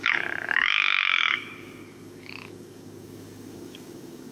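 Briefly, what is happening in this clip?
Rock ptarmigan giving harsh, rasping croaking calls.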